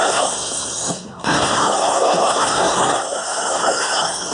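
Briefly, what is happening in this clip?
Plasma cutter's arc and air jet hissing steadily as the torch on a cutting table burns through sheet metal.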